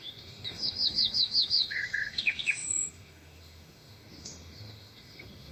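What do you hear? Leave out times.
Several songbirds singing together, with rapid trills and short chirps overlapping throughout.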